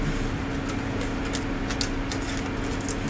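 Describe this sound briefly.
Trading cards and clear plastic card sleeves handled close to the microphone: scattered light clicks and rustles.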